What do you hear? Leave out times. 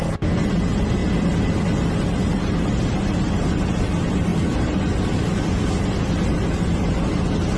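Steady engine drone and rushing air heard from inside an aircraft cabin.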